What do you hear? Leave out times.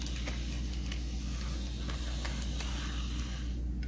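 OO gauge Dapol Terrier model tank locomotive running along a test track, its electric motor giving a steady hum, with a few faint clicks from the wheels on the rails.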